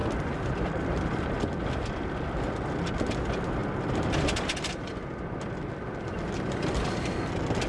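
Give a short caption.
Steady road and engine noise heard from inside a moving car's cabin.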